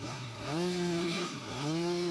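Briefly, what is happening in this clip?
Stihl two-stroke chainsaw cutting into the base of a jackfruit trunk.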